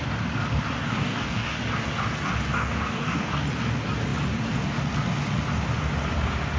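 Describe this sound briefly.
Model railway trains running past on the layout's track: a steady rumble of the locomotive motors and wheels on the rails.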